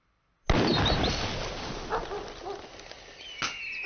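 A single loud gunshot breaks out of silence about 0.5 s in, its echo dying away slowly over the next seconds. A second short, sharp crack comes near the end.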